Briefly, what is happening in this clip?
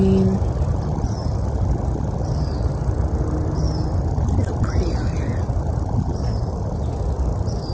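Outdoor ambience: a steady low rumble.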